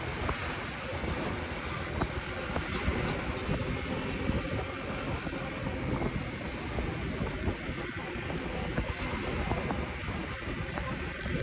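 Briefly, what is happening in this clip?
Honda Click automatic scooter riding along a road, its engine running under steady wind buffeting on the microphone.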